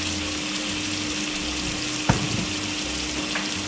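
Tomato, onion and garlic sauce sizzling and bubbling in a non-stick wok as a silicone spatula stirs it, a steady hiss with a low hum underneath. A single sharp tap about two seconds in.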